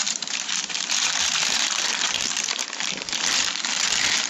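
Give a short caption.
Clear plastic bags around the router's accessories, including the AC adapter, crinkling loudly as they are handled and lifted out of the box.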